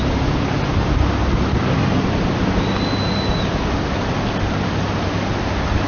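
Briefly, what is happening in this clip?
Steady outdoor background noise.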